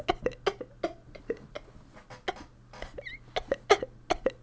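A man laughing hard in short, irregular bursts.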